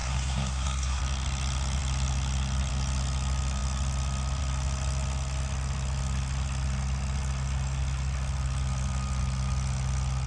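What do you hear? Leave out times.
Farm tractor engine running steadily under load as it pulls a weight-transfer sled down the track at a slow, even speed, its pitch holding level with no revving.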